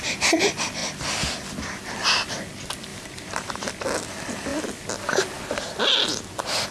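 Close handling noise from a toddler grabbing and mouthing a camera: scattered rubbing, clicks and crinkly knocks right on the microphone, mixed with her breathing and small mouth sounds, with a louder breathy sound about five and a half seconds in.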